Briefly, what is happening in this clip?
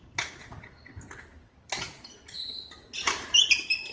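Badminton rally: a string of sharp racket hits on the shuttlecock and footfalls, with sneakers squeaking in short high chirps on the wooden court floor.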